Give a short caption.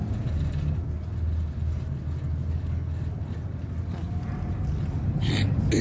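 A car ferry's engine running with a steady low hum as it crosses the river.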